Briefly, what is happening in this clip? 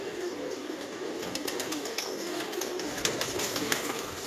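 A loft full of domestic pigeons cooing together in a steady, continuous chorus.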